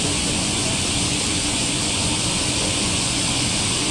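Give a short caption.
A steady, even hiss, strongest in the high range, with a faint steady hum beneath it.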